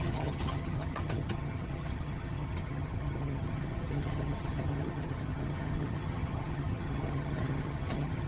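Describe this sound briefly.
Volvo lorry's diesel engine running as the truck rolls slowly over gravel, heard from inside the cab as a steady low rumble.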